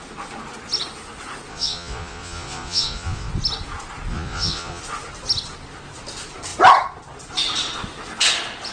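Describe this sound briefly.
Dogs in kennel runs whining.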